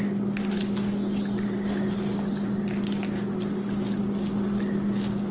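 Hands pressing and working moist potting substrate around a seedling in a plastic pot, giving faint scattered crackles and rustles, over a steady low hum.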